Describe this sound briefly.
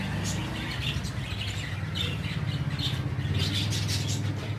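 Birds chirping in short, irregular high calls over a steady low hum.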